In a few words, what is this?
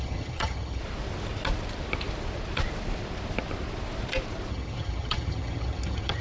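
knife carving wood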